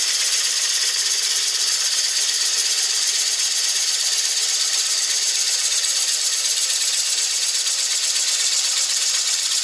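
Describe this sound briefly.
A gouge cutting the outside of a spinning ash bowl blank on a wood lathe: a loud, steady hiss of shavings being sheared off.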